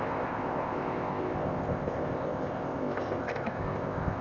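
Steady rumble of a passenger train's wheels rolling on the rails as the train moves away, growing slightly fainter.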